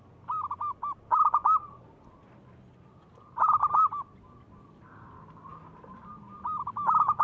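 Zebra dove (perkutut) cooing in five short bursts of quick, rippling staccato notes, a second to three seconds apart.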